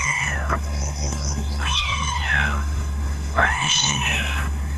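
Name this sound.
kitten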